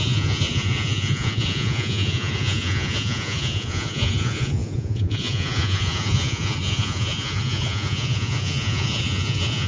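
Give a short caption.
Fishing boat's engine running steadily under an even rushing hiss.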